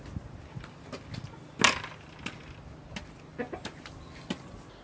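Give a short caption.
A few scattered light clicks and taps.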